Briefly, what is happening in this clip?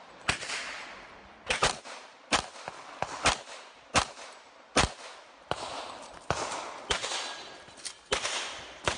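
Pistol fire during a timed practical-shooting stage: dozens of sharp shots in quick pairs and short strings.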